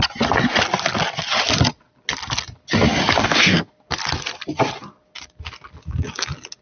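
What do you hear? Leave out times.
A cardboard trading-card box being torn open and its foil card packs pulled out and handled: irregular bursts of tearing, crinkling foil and sharp clicks, with short pauses between them.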